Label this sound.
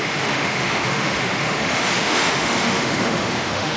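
ocean waves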